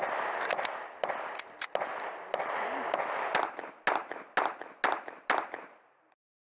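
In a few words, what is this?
pistol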